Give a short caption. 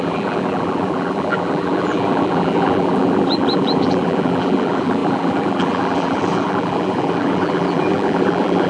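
Boeing 747-400 freighter's four jet engines at climb power just after takeoff.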